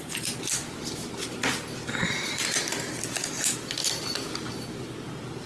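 Light crackling and small clicks of a paper planner sticker being peeled and worked between the fingers, irregular for about four seconds, then stopping.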